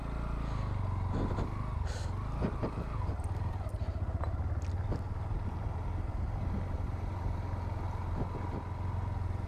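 Motorcycle engine running under way, its note rising and falling over the first few seconds, then holding steady. A few short knocks are heard as the bike rides over the rough track.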